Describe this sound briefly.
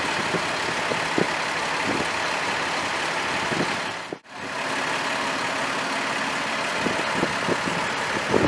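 Fire engine idling steadily amid street traffic noise.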